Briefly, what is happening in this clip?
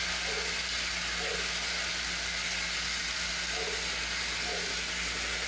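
Battery-powered Thomas TrackMaster toy engines running around plastic track: a steady whirring rattle of small motors and wheels.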